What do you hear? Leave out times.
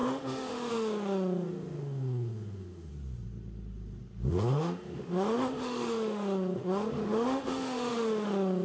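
Hyundai Genesis Coupe 3.8 V6 with headers, test pipes in place of the catalytic converters, and a cat-back exhaust that keeps its mufflers. The engine starts up and holds a raised idle.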